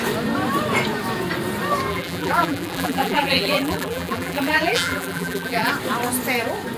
Broadwalk Dresden, Niemcy - (451) BI Christmas fair
Binaural recording of a walk through Christmas's fair stand.
Sony PCM-D100, Soundman OKM
Sachsen, Deutschland, 3 December, 15:31